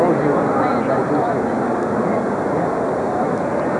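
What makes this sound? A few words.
crowd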